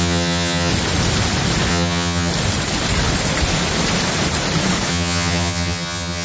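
Heavy rain pouring down steadily, with water overflowing the house gutters and falling in streams.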